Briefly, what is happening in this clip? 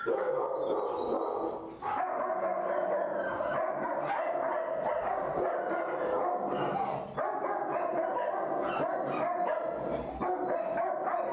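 Many kenneled shelter dogs barking, yelping and howling at once, a loud, continuous din of overlapping calls.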